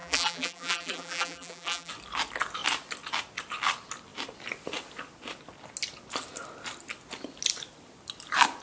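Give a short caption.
Close-miked eating sounds: crisp crunching and chewing of raw cucumber sticks and pickled ginger, a quick run of small crunches with a louder bite now and then.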